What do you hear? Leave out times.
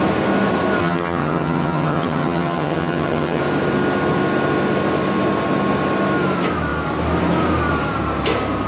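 Hyster 90 propane fork truck running, with a steady high whine over the engine hum as its double mast raises the forks to full height.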